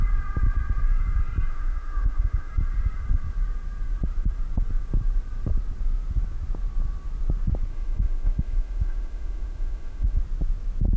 Soundscapes > Nature
STeDe tree ex macello 11.38am
Recorded with zoom H1 essential
Padova, FieldRecording